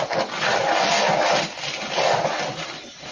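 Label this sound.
chicken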